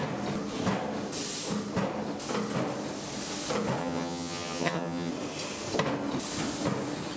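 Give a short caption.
Tennis ball production machinery running.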